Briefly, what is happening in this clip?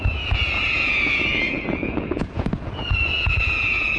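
Aerial fireworks display.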